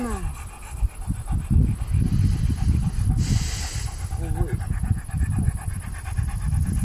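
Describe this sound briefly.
A dog panting.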